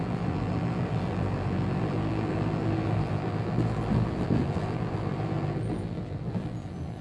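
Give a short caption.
Nissan Diesel KK-RM250GAN city bus under way, heard from inside.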